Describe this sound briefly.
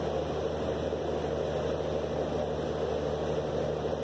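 A river ferry's engine drones steadily under way, with the rush of its wake and wash.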